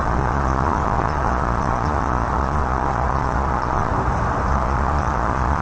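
Steady outdoor insect chorus, a dense even din, with a faint high ticking repeating two or three times a second.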